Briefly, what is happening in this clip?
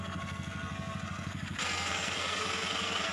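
A motorcycle engine idling close by with a fast, even throb.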